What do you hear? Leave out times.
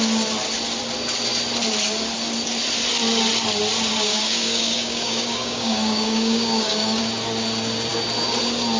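Upright bagless vacuum cleaner running steadily as it is pushed over carpet and a rug.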